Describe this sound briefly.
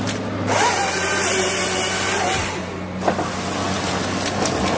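Diesel engine of a Komatsu PC300LC-8 forestry excavator running steadily under hydraulic load while its processing head works a pine log.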